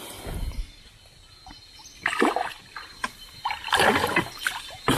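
A hooked machaca thrashing at the surface beside a canoe: a few irregular splashes of water, the loudest near the end.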